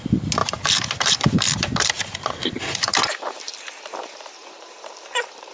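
Ratchet wrench with a 5/16 socket clicking while it backs out the bolt holding an ignition coil on the engine. There is a run of quick clicks for about three and a half seconds, then only a few faint clicks.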